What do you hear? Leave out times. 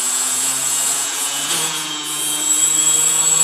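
Small home-built quadcopter's four electric motors and propellers spinning, a steady whirring with a thin high whine.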